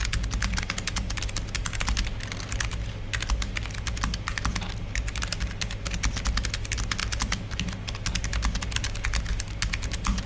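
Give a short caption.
Continuous fast typing on a Keychron K3 low-profile mechanical keyboard fitted with Keychron low-profile optical brown (tactile) switches: a dense, steady stream of key clicks.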